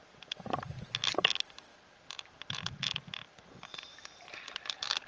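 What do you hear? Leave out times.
Lake water splashing and sloshing against a handheld waterproof camera as it dips under the surface and comes back up, in a string of short irregular splashes and knocks.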